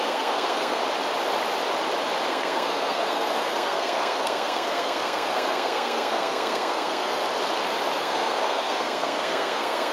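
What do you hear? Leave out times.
Steady rushing of a river flowing over a stony bed.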